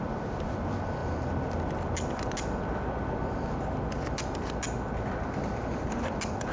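Pistol-grip meat injector being pumped: three pairs of sharp mechanical clicks from the trigger, a little under half a second apart within each pair, over a low steady hum.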